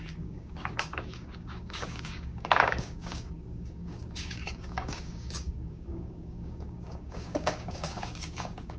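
Pages of a paperback picture book being opened and turned by hand: a run of soft paper rustles and swishes, the loudest swish about two and a half seconds in.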